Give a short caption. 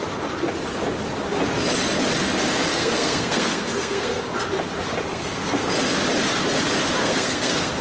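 Freight cars of a loaded continuous welded rail train rolling past close by.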